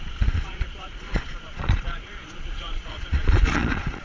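Wind buffeting a handheld camera's microphone in uneven gusts, the strongest about two seconds in and near the end, over faint distant voices.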